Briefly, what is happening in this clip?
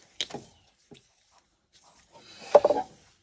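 Irregular knocks, clicks and rubbing of hands and a handheld camera against the underside of a trailer.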